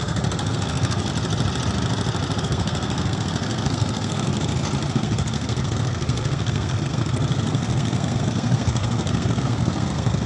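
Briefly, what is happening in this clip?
A boat engine running steadily, a low, even engine sound with a fast pulse that does not change in pace or loudness.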